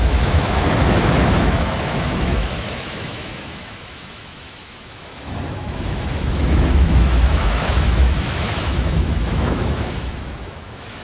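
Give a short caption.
Heavy surf breaking against a rocky coast, with a deep rumble. It swells in two long surges.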